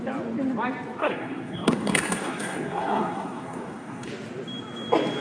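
Foil blades clicking together a few times in a quick parry exchange. About a second before the end, the electric scoring apparatus sounds a steady high tone, signalling that a touch has registered.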